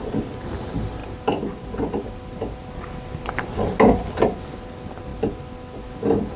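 Needle-nose pliers gripping and twisting a broken steel screw out of an oak chair rocker: scattered small clicks and creaks of metal on the screw and wood, the sharpest a pair of clicks about four seconds in.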